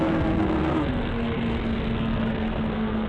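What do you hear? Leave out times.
RC model airplane's motor and propeller running with a steady hum under heavy wind rush on the onboard camera's microphone.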